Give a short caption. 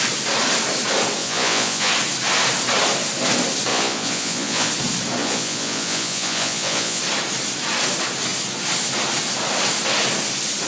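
Spray polyurethane foam gun spraying foam insulation: a steady, loud high hiss of the foam jet, flickering with many short spurts.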